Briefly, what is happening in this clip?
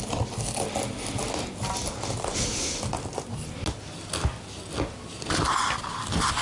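Kitchen knife cutting through a tray of crisp baked kadaif, the dry shredded pastry strands crunching and crackling under the blade. The pastry is still firm, fresh from the oven. The crunching is faint.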